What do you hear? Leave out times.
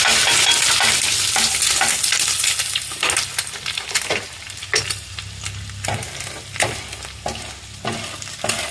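Two eggs frying in olive oil in a stainless steel frying pan.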